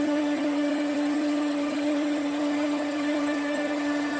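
CNC router spindle running with a steady whine while its surfacing bit planes an oak plank flat, under the hiss of the dust extractor drawing through the hose.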